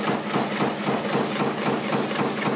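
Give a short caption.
Punch press stamping motor laminations from coil strip advanced by a gear feeder: a rapid, even clatter of press strokes over a steady machine hum.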